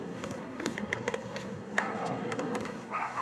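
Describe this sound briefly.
Dog yapping.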